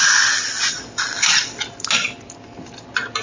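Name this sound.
cranberry sauce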